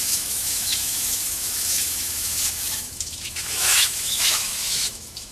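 Water spraying from a hose nozzle against a truck's steel chassis, a steady hiss and spatter that varies as the jet moves, rinsing the soap off; the spray stops shortly before the end.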